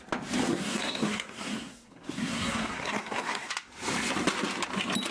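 Metal sockets and tools clattering and sliding in a steel tool chest drawer, in three stretches of rattling with sharp clicks.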